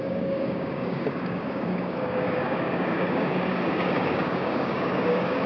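Kvaerner Fjellstrand 35M Foilcat high-speed ferry running at speed on its foils: a steady gas-turbine hum with one held tone over the rush of water and spray.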